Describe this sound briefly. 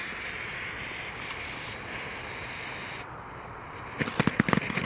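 Broekhoff Crackling Cauliflower, a small category 1 ground fountain firework.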